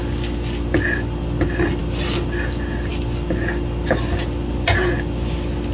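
A mixing stick stirring silicone mold rubber in a plastic measuring cup, with short squeaks as it rubs the cup wall and a few sharp knocks against the cup, the loudest about 4 and 5 seconds in. A steady low hum runs underneath.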